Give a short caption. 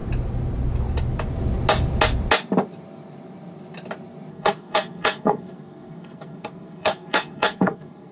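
Ball-peen hammer striking the plunger of a C-frame dimpling tool, pressing dimples into the rivet holes of an aluminium aircraft skin. Sharp metallic strikes, mostly in quick pairs and threes, with short pauses between the groups.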